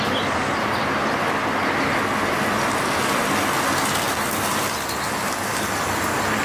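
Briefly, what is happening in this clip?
BMW F8X M3/M4's twin-turbo 3.0-litre straight-six heard through a Fi Exhaust valved cat-back and catless downpipe as the car drives, the engine note rising and falling.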